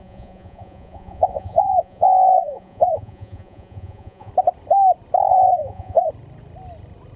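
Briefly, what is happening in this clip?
Spotted dove (tekukur) cooing.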